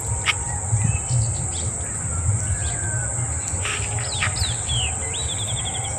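Bird calls: a few quick downward-sweeping chirps about four seconds in, then a short rapid trill. Under them runs a steady high insect drone and a low wind rumble on the microphone.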